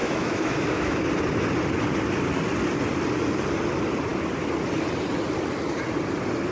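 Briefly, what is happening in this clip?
Ocean surf washing onto a beach: a steady rush of breaking waves and foam that swells and eases slowly, with some wind on the microphone.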